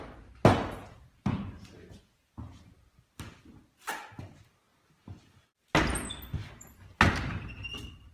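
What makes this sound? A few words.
metal grille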